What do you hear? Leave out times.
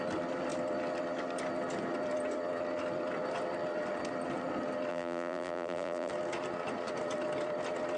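Homemade ride-on miniature train running along its track, its drive giving a steady multi-tone whine, with scattered light clicks from the wheels on the rails.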